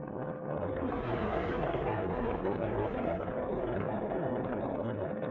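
Loud, steady wind rush from airflow over the onboard camera's microphone on a Radian Pro electric glider gliding with its motor off.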